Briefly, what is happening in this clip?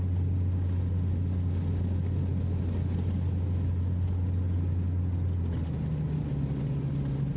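Vehicle engine and road noise heard from inside the cab while driving.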